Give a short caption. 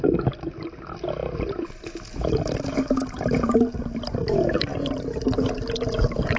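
Water rushing and bubbling around an underwater camera as a freediver swims up toward the surface.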